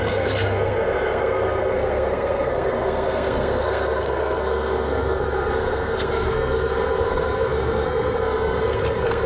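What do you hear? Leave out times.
Radio-controlled dump truck's tipper drive whining steadily as the bed slowly rises and the load of sand slides out.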